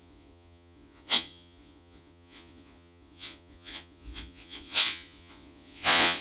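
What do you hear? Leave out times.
Scattered small clicks and taps of metal parts being handled as a ringed piston is worked by hand into an engine block's cylinder bore, a few of them louder knocks, over a steady low hum.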